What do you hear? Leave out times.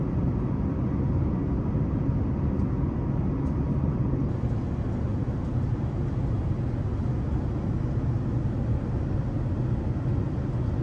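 Steady rumble and rush of an Airbus A380 cabin in cruise flight, heard from inside the upper deck. A few faint clicks sound now and then.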